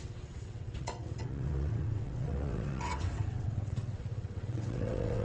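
A small engine running close by, its pitch rising a little near the end, over sharp clicks of metal tongs on the hotteok griddle about one and three seconds in.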